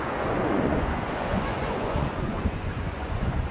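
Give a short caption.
Ocean surf washing onto the beach in a steady rush of noise, with wind buffeting the microphone as a low rumble.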